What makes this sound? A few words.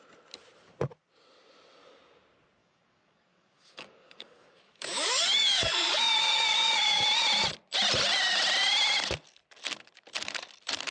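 power drill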